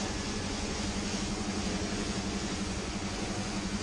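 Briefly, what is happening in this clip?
Pressure washer running, its lance jetting hot water against a bus's side and rear panels: a steady hiss of spray over a steady motor hum.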